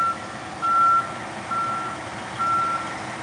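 Yard truck (terminal tractor) backup alarm beeping steadily, about one beep a second, while the tractor reverses a box trailer. The truck's engine is running underneath.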